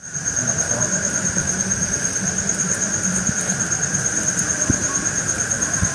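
Crickets trilling steadily: one continuous, rapidly pulsing high trill with a second, lower trill beneath. The sound cuts in abruptly just after the start.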